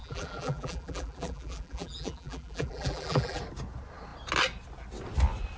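Screwdriver turning a screw out of the back of a steering wheel: a run of small clicks and scrapes, with one short louder rasp about four and a half seconds in.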